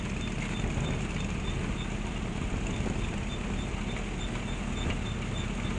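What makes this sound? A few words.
motorcycles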